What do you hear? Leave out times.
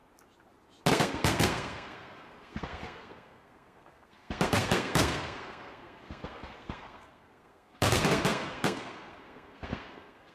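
Aerial firework shells bursting in a display.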